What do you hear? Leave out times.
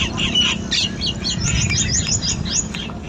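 Black drongo chicks begging in the nest while the parent feeds them: scattered short, high chirps.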